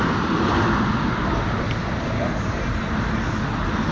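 Steady noise of car traffic passing on the bridge roadway below the walkway.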